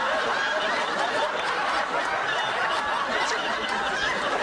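Studio audience laughing steadily, many voices chuckling and tittering together.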